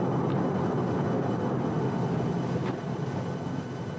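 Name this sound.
car tyres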